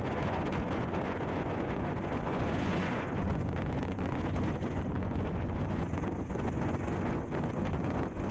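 Loud, steady wind rumble on the microphone over the running noise of a vehicle, with a brief swell about two and a half seconds in.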